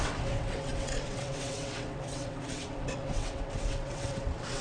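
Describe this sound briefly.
Kitchenware knocking and clinking on a countertop as the counter is cleared and wiped with a cloth.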